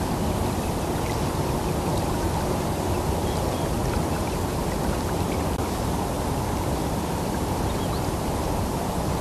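Steady low hum of distant road traffic, even and unbroken.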